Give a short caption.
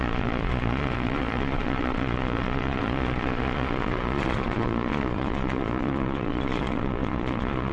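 Motor scooter riding along, its engine running steadily under heavy wind noise on the camera's microphone, loud and harsh.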